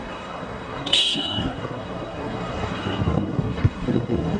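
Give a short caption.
Airbus A320neo with CFM LEAP-1A turbofans taxiing: a steady engine rumble with a thin high whine, and wind buffeting the microphone.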